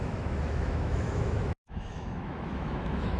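Steady outdoor background of road traffic rumble, with no distinct single event. About one and a half seconds in it drops out to silence for a split second, then carries on the same.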